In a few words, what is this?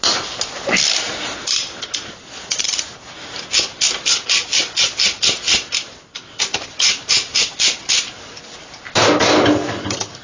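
ratchet wrench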